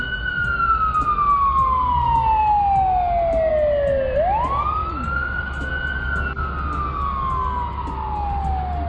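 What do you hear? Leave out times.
Fire engine siren wailing.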